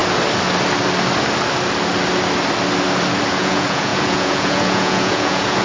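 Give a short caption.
Rushing water, a loud steady rush like a waterfall, with a few faint low held tones coming and going underneath.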